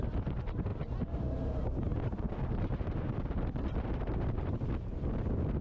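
Heavy wind buffeting the microphone of a camera aboard a speeding jet boat, a steady loud rumble with the rush of the boat and water underneath.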